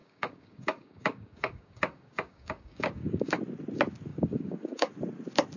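Kitchen knife chopping garlic on a wooden cutting board: sharp strikes at a steady pace of about three a second, growing busier after about three seconds, with one louder knock near the end.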